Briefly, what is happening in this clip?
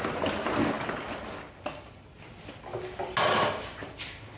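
Handling noises.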